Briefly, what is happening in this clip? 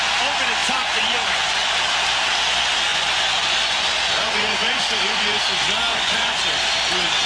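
Basketball arena crowd noise from a game broadcast: a steady din of many voices.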